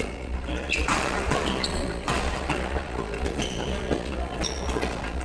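Badminton rackets striking a shuttlecock in a doubles rally: a series of sharp cracks, the loudest about half a second in and again near the end, with short squeaks of sports shoes on the court floor between the shots.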